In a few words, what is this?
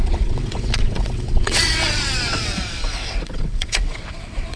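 fishing reel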